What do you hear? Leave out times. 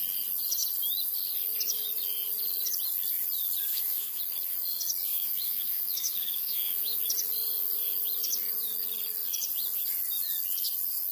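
Many small birds chirping through a steady high-pitched hiss.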